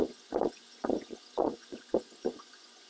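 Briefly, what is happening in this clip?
Hands rubbing and rustling hair and socks as sock-wrapped curls are unwound, in short, irregular soft bursts.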